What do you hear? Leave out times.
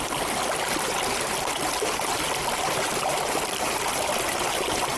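Mountain torrent: fast-flowing stream water rushing steadily.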